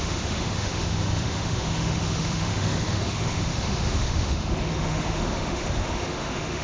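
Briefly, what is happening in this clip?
Wind buffeting an action camera's microphone.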